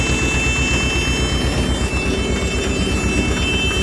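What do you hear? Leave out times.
Tractor engine running steadily while turning the PTO shaft of a Zeppelin 70 chain round baler.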